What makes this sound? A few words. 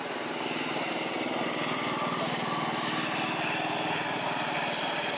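vehicle engine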